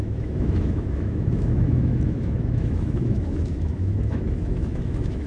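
Nissan Y62 Patrol's 5.6-litre V8 and its tyres on a rough dirt track, a steady low drone and rumble heard from inside the cabin, with a few light knocks.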